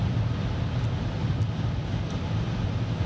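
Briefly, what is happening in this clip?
Steady low rumble of road and engine noise heard inside a car cabin while cruising at motorway speed.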